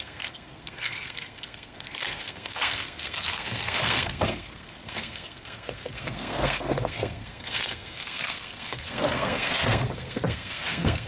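Plastic wrapping crinkling and rustling in irregular bursts as it is pulled off a rolled rubber truck-bed mat, with a couple of dull thumps near the end as the rolled mat is handled on the tailgate.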